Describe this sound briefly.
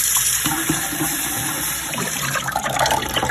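Cold tap water running steadily into a bowl in a stainless-steel kitchen sink, with splashing as hands swish fish fillets around in the water to rinse them.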